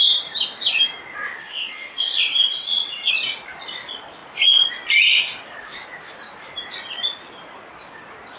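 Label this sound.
songbird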